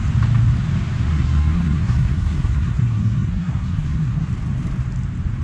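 Steady low rumble of road traffic, with a few faint high bird chirps over it.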